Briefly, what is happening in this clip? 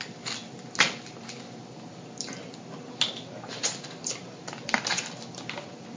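Crab leg shells cracking and snapping as they are broken open and picked by hand: scattered sharp clicks and cracks.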